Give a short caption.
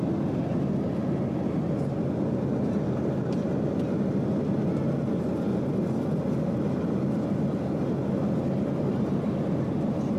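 Steady engine and airflow noise inside the cabin of a Boeing 737-700 with CFM56-7B engines, an even low rushing hum with no change in pitch or level.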